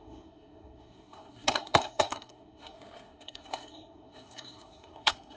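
Sharp plastic clicks and taps from handling a clamp meter: its rotary selector dial being turned and the plastic case turned over in the hands. A handful of separate clicks, three close together about one and a half seconds in, then a few more spread out.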